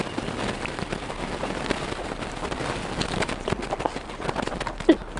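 Close-miked eating sounds: a hand squeezing and mixing rice with oily curry, and open-mouthed chewing, heard as a dense run of small wet clicks and smacks. One sharper, louder mouth sound comes about four and a half seconds in.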